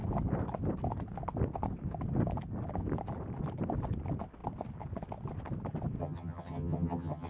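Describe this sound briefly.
Hooves of a ridden horse striking a sandy dirt track, heard from the saddle as a continuous run of irregular thuds, with other horses in the line close by.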